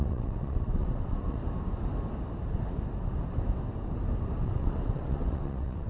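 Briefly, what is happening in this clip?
Steady rush of wind over the microphone of a camera mounted on a hang glider in flight. The sound is a low, gusty buffeting.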